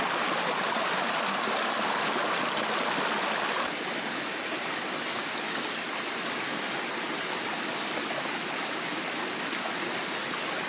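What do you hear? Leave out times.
Small stream spilling over mossy rock ledges: a steady rushing, splashing flow.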